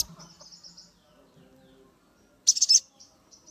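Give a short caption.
Caged sunbird (sogon) calling.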